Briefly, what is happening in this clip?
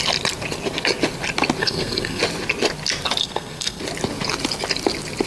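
Biting into and chewing crispy fried chicken.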